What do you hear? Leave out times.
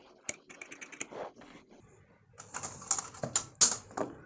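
Tailor's scissors cutting through blouse fabric on a table, a long run of quick clicking snips.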